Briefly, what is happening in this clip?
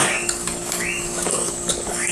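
A calling animal chirping steadily.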